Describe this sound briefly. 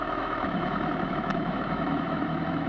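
Kawasaki ZX-10R's inline-four engine heard from on the bike.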